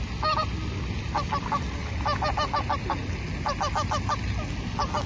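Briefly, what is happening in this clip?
Greylag geese honking: many short calls, often in quick runs of several, from a flock close by.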